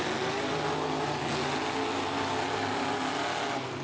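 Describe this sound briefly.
Several full-size pickup truck engines running hard and revving up and down in a demolition derby.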